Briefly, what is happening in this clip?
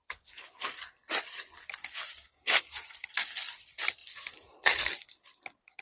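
Footsteps crunching on a dry dirt path strewn with dead leaves, in an irregular run of scrapes and crunches.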